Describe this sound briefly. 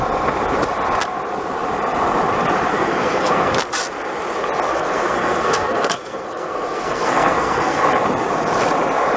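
Skateboard wheels rolling steadily on asphalt, with a few sharp clacks of the board now and then.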